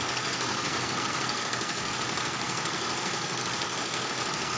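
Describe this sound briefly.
A 17-head computerised embroidery machine with sequin attachments running and stitching: a steady, dense mechanical noise with a constant whining tone.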